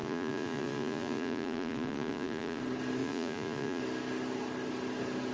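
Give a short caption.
Hardy Navigator motor boat's engine running steadily under way, heard from inside the cabin.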